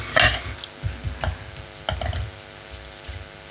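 Light handling noise as a glass bottle is held and brushed over a china dish. There are small taps and ticks, one sharper click about half a second in, and dull knocks against the table.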